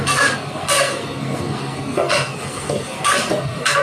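A spatula stirring and scraping curry in a wok on the stove: about five short scrapes against the pan, irregularly spaced.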